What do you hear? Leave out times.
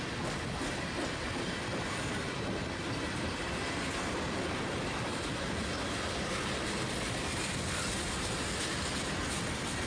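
Freight train cars rolling steadily past, a string of tank cars, boxcars and autorack cars, their steel wheels running loudly over the rails.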